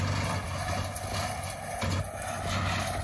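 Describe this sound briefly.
McCormick-Deering W4 tractor's four-cylinder engine running as it pulls a New Holland small square baler through the windrow.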